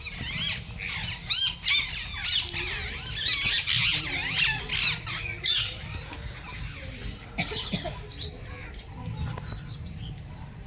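Many small birds chirping and calling at once, a dense chorus of quick rising and falling notes that thins out over the second half, with a few louder calls standing out.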